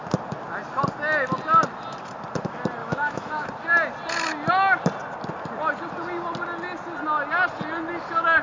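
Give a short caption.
Footballs being kicked and passed on a grass training pitch: sharp, irregular thuds of boot on ball, with players' short shouted calls coming and going.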